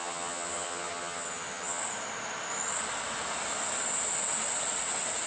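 Mitsubishi Fuso tanker truck's diesel engine running as it drives up the road, under a steady high-pitched drone of insects. The sound dips briefly about one and a half seconds in, then swells back and holds.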